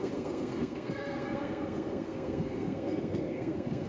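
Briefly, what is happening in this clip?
Passenger train coach running at speed: a steady rumble of wheels on track, with a few sharp clacks.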